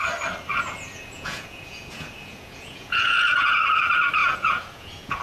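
Alpacas calling: a few short calls, then one long, loud call lasting about a second and a half just past the middle, with sharp clicks right at the start.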